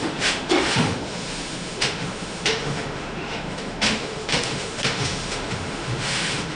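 About a dozen light clicks and knocks at irregular intervals: hands pressing and handling a plastic edge strip taped along a kitchen counter's edge.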